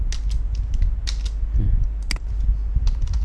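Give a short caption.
Computer keyboard being typed on.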